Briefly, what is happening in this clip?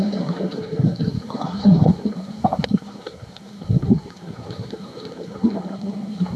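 Underwater sound picked up by a phone sealed in a waterproof case.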